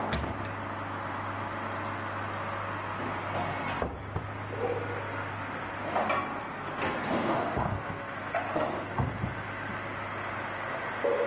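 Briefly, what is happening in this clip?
Tractor-driven Posch firewood processor running with a steady mechanical hum. Irregular knocks and clatters come as cut logs drop and strike each other and the metal chute.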